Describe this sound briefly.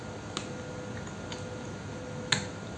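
Scattered small clicks and taps from hands working the plastic battery housing of a cordless drill and its test wires, over near silence with a faint steady hum.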